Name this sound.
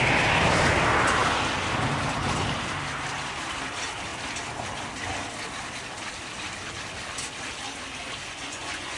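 water wheel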